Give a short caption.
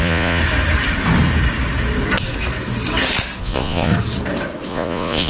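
Scattered clinks and taps of a tape measure and a metal straightedge against a sheet of glass being measured for cutting, over a steady loud background hiss and hum.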